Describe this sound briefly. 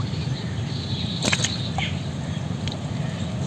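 Hands sloshing and splashing in a shallow hole of muddy water, groping for eels.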